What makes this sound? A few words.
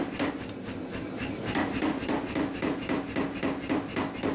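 power hammer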